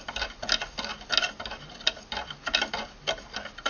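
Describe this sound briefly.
A metal spoon ticking and clinking irregularly against the side of a clear plastic cup while stirring.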